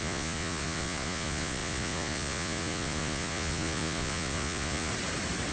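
Sol Duc Falls, a waterfall pouring in several channels into a narrow rock gorge, making a steady, even rush of falling water.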